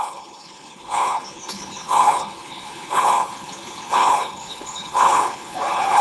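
Model steam locomotive No. 50 (ex-Uintah) working slowly, with evenly spaced exhaust chuffs about one a second that grow louder as it approaches. About five and a half seconds in, its whistle begins to sound, a steady tone.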